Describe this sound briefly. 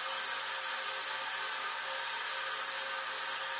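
Fluidised bed of coarse ceramic particles running.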